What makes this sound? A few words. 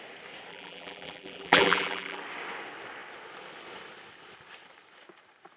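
shotgun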